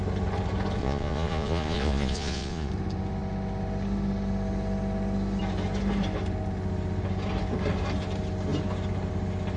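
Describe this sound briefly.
Yanmar B37 compact excavator's diesel engine running steadily with its hydraulics working, the hum shifting pitch a few times as the boom and bucket move. A few short scrapes and clunks of the bucket working the gravel.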